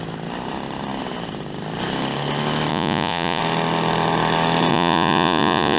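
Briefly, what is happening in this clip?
DLE 30 single-cylinder two-stroke gasoline engine and propeller of a model Piper Cub, opened up for the takeoff roll.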